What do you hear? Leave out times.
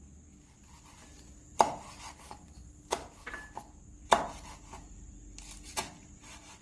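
Sharp knocks and taps of food preparation come in two runs of about six strokes each.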